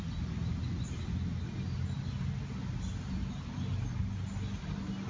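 Outdoor ambience: a steady low hum and rumble, with short high bird chirps every second or so and a quick run of chirps near the end.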